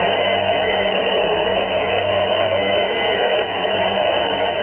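Xiegu G90 HF transceiver tuned to a quiet 40-metre channel: a steady rush of band static, muffled with no high end, and a faint low hum under it.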